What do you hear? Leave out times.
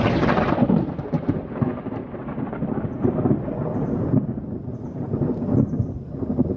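Rolling thunder.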